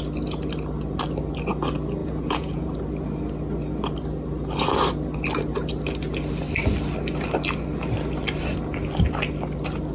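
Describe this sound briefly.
A person chewing a mouthful of udon noodles, faint and close.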